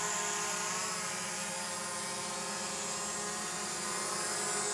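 Quadcopter drone's propellers whining steadily as it descends to land, a dense stack of even tones.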